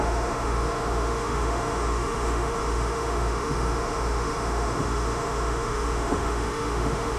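Steady machinery hum with a low throb pulsing about twice a second, with a few faint knocks from handling.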